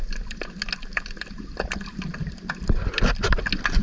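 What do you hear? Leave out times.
Sound recorded under water: a dense, steady crackle of sharp clicks over a low rumble of moving water.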